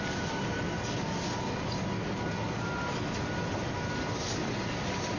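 Steady low rumble and hiss of background noise, with a faint steady hum-like tone above it.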